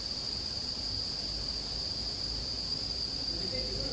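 A steady high-pitched whine that runs unbroken, over a low background rumble.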